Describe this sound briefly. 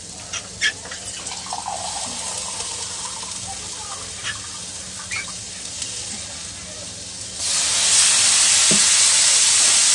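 A wooden spatula scraping and stirring vegetables in a hot non-stick pan dry-fried without oil.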